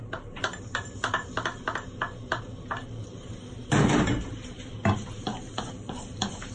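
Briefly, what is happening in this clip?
Minced garlic tipped from a small bowl into a hot frying pan, with a quick run of light taps.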